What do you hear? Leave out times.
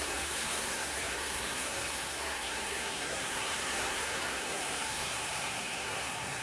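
Tour buses driving past on a road.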